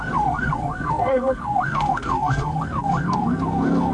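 Police patrol car's siren in yelp mode: a fast rising-and-falling wail of about three sweeps a second, over engine and road noise, cutting off just before the end.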